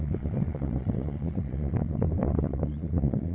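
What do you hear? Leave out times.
Wind buffeting the microphone in an uneven low rumble, over the fading rumble of a Metra commuter train pulling away.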